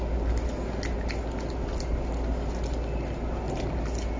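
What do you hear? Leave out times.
Shih Tzu gnawing a treat stick: irregular small crunching clicks, over a steady low hum.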